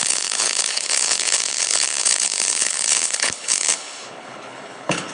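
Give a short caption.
MIG welder arc crackling steadily as a bolt is welded onto steel.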